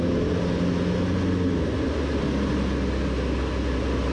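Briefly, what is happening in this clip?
Cessna 152 Aerobat's four-cylinder Lycoming O-235 engine and propeller droning loudly, heard from inside the cockpit. The engine note steps up and down a few times as power and airspeed change through the aerobatic manoeuvres.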